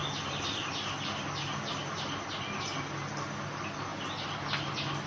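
A bird chirping faintly in a quick, even series of short calls, about three a second, with a short pause a little past the middle. A low steady hum sits underneath, and there is one light knock near the end.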